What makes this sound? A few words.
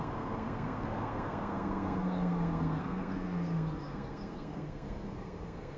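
car engine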